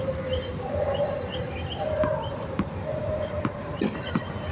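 Birds chirping over a steady outdoor background hum, with several sharp knocks of tennis balls on racket or court in the second half, the loudest about four seconds in.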